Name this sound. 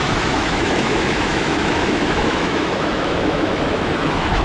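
stream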